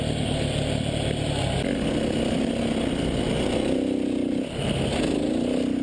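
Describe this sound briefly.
KTM dirt bike engine running under throttle while riding over sand dunes, its pitch rising and falling as the rider revs and eases off, with a few brief drops in level.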